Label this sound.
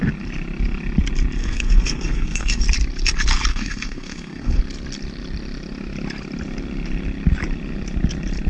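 oyster shells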